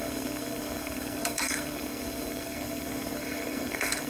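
Metal spoon clinking against a stainless steel saucepan twice, about one and a half seconds in and again near the end, while gravy is ladled out. A faint steady hum lies underneath.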